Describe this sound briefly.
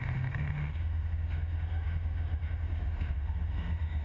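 Harley-Davidson Road Glide Custom's V-twin engine running under way with wind rush on the handlebar-mounted microphone.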